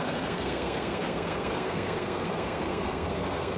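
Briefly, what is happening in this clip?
Kubota DC-70 Plus combine harvester running steadily as it harvests corn: a continuous diesel engine hum mixed with the noise of the cutting header and threshing.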